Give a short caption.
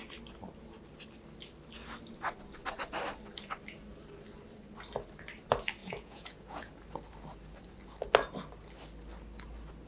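Dogs eating chunks of carrot and broccoli off a steel plate: irregular wet chewing and biting, with sharp clicks and smacks.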